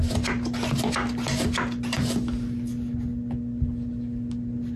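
Playing cards being dealt and slid onto a felt blackjack table: a quick run of soft snaps and swishes over the first two and a half seconds, then only a faint steady hum.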